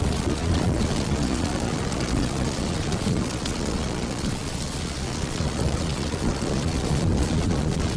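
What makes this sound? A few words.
thunderstorm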